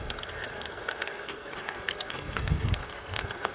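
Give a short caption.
Outdoor field ambience: insects buzzing, a few faint short bird chirps, and low gusts of wind on the microphone coming and going, with scattered light clicks.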